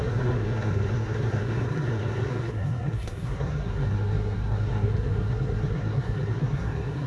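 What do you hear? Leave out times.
Semi truck's diesel engine running steadily while driving, heard from inside the cab along with road noise.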